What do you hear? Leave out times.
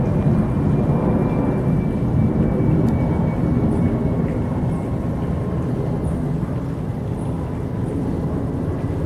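Airplane flying high overhead: a steady low rumble that slowly fades as it passes.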